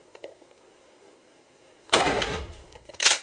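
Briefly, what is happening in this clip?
Pump-action shotgun being fired: four loud shots with echoing tails in an indoor concrete range. After the later shots comes a quick double clack as the pump is racked back and forward to chamber the next shell.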